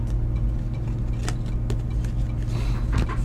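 Trading cards being handled and sorted, giving a few faint, light clicks and taps, over a steady low hum.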